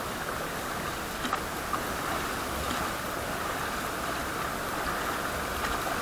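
Raft paddles dipping and splashing in a slow river over a steady rush of water, which grows a little louder near the end as the raft nears a shallow rocky rapid.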